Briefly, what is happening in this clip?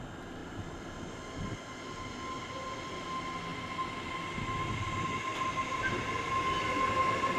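JR Kyushu 811 series electric multiple unit pulling into a station, growing steadily louder as it comes up the platform.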